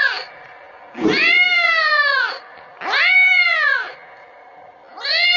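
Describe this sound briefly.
Kitten meowing repeatedly.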